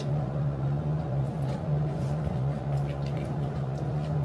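Wet chewing of pani puri, crisp hollow puris filled with spiced water, with faint crunches and squishes, over a steady low hum.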